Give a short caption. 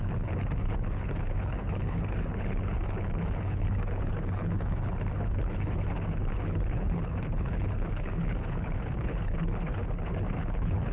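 Heavy storm rain beating on a moving car, heard from inside the cabin as a loud, unbroken din over the low hum of the engine and tyres on the wet road.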